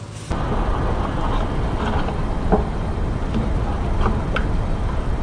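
A steady low rumble with a few faint clicks and taps of hands handling parts in a car's engine bay. It starts abruptly about half a second in.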